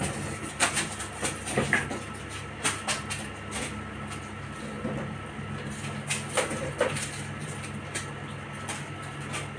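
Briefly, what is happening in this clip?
Irregular light taps, rubs and brief squeaks of kittens pawing and nosing inflated latex balloons on a tiled floor, bunched in two spells, over a steady low hum.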